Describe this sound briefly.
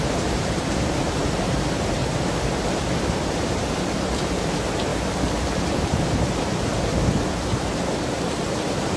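Heavy rain pouring steadily onto a wet street, a dense, even hiss.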